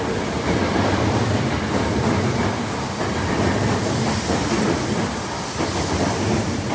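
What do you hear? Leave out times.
A Sanyo Electric Railway train pulls into an underground station platform and runs close past, with wheels clattering on the rails and a steady running rumble that echoes in the tunnel.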